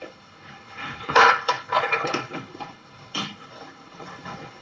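Cotton fabric rustling as it is handled and slid into place on a sewing machine's bed, with a single sharp knock about one and a half seconds in and a few lighter clicks after it.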